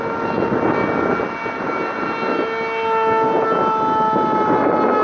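Electric motor and propeller of a small RC flying wing humming overhead, a steady whine with a couple of slight shifts in pitch. It is flying home on return-to-launch at a throttle setting the pilot finds too high.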